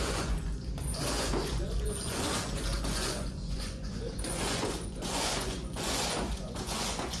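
Roller window shades being raised by hand: the shade mechanism rasps in a series of short pulls, roughly one every half second to a second.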